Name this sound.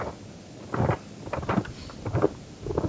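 footsteps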